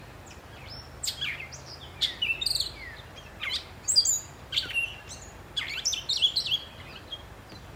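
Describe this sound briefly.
Northern mockingbird singing.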